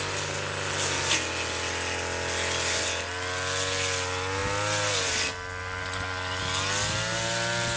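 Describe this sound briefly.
Petrol brush cutter running under load while cutting weeds, its engine pitch wavering up and down over a constant hiss.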